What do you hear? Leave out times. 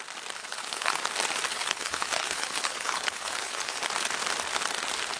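Steady rain falling on a Minimal Works Shelter G tent.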